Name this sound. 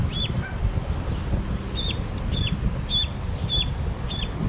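duckling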